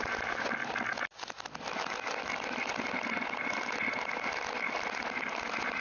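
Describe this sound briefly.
Many glass marbles rolling down carved wooden zigzag grooves, clicking and clattering against the wood and against each other in a dense, continuous rattle.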